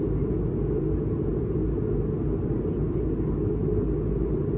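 Steady low rumble of an Airbus A220-300 airliner heard from inside the passenger cabin: its Pratt & Whitney PW1500G geared turbofan engines and the airflow over the fuselage, even and unbroken.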